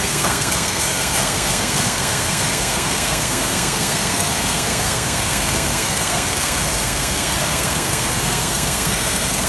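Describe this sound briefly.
Steady machinery noise of a Marel/Stork Nuova poultry evisceration line running at full speed, its overhead shackle conveyor and eviscerating carousel in motion.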